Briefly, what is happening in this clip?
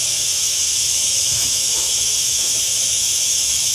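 Steady high-pitched hiss.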